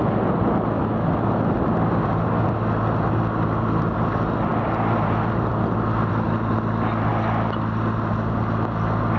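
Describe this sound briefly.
Fendt 415 Vario tractor's diesel engine running steadily under load while pulling a four-furrow plough through the soil.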